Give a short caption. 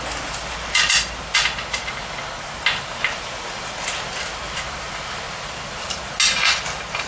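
Small metal parts clinking and tapping against the engine as oil pan bolts are handled and set in by hand: a handful of short, sharp clinks, some briefly ringing.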